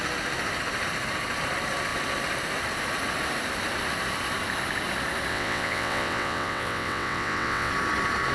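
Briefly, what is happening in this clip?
SK-5 Niva combine harvester running under load while cutting and threshing wheat: steady engine and threshing-machinery noise.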